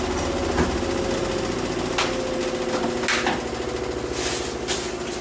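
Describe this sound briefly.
Steady mechanical hum of a kitchen appliance, with a few sharp knocks and short clatters of kitchen utensils.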